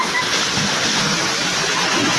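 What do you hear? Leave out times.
Steady rush of flowing water.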